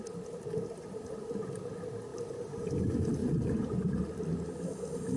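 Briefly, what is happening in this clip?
Scuba diver breathing through a regulator underwater.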